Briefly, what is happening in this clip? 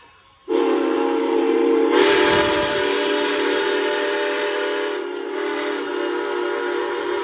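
Steam whistle of locomotive No. 475 blowing as the train departs.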